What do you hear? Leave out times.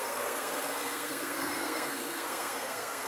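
AEG Hygienic 5000 cordless stick vacuum running, its brush nozzle pushed along a hard floor and into edges.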